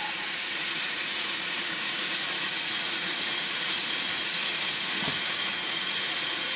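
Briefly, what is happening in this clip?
Steady hiss of escaping steam from a standing GWR steam tank locomotive.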